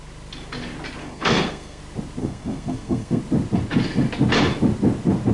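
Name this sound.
steam locomotive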